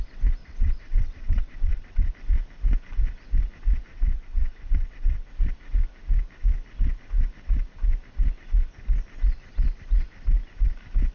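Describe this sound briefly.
A runner's footfalls on a trail.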